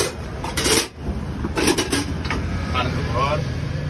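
A metal utensil clattering and scraping in a steel bowl as pasta is mixed, in a few short bursts, over a steady low hum.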